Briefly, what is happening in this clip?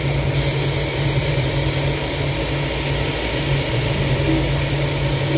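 Sovol SV04 3D printer running a print. A steady fan whir with a high whine sits over a low motor hum that wavers and breaks up irregularly as the print head moves.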